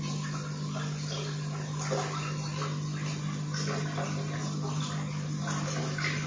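Submersible aquarium pump humming steadily, with water trickling and splashing in the tank.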